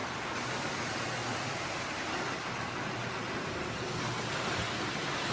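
Toy trains running around a store's post-war layout, giving a steady, even whir with no pauses.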